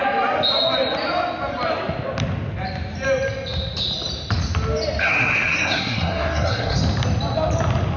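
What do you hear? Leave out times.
Basketball game in a gymnasium: a basketball bouncing on the hardwood court and players' feet, under steady chatter from spectators and players.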